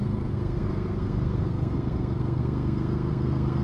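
Ducati Multistrada 1200's 90-degree V-twin engine running steadily at an even road pace, heard from the rider's seat while riding.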